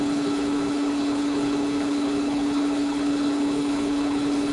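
Heng's Vortex II RV roof vent fan running with its insect screen fitted: a steady hum with one strong tone over an even rush of air. The fitted screen adds no extra noise.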